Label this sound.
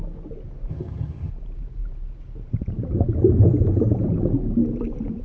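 water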